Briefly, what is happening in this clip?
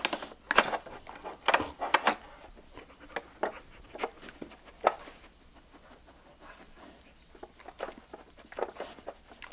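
A Samoyed working a plastic Trixie Move2Win dog puzzle board with its nose: irregular clicks, knocks and scrapes of the plastic board and its sliding pieces, louder in a few short clusters.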